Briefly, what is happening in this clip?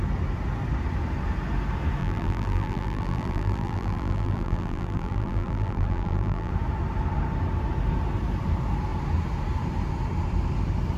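Inside the cabin of a Nissan Leaf electric car driving slowly.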